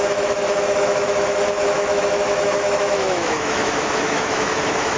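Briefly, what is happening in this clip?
Twin brushless electric motors and propellers of a Multiplex TwinStar II RC plane running at a steady pitch, under heavy wind rush on the onboard microphone.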